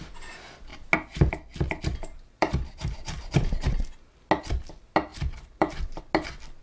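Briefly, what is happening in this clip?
Chef's knife chopping mugwort on a wooden cutting board, mincing it to a paste.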